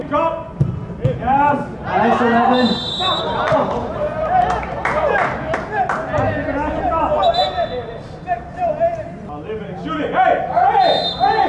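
Players' voices calling out across an open football pitch, with a few sharp knocks or claps about five to six seconds in.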